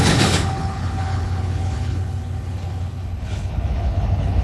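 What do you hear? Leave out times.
Loaded double-stack intermodal train rolling past, its wheels clicking over the rail joints in a steady clickety-clack over a low rumble.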